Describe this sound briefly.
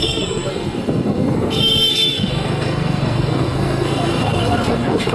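Motorcycle ride through busy street traffic: the engine hums under street noise and voices.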